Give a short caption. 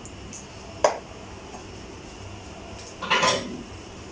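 Rice and vegetables in spiced water bubbling at a boil in an open pressure cooker.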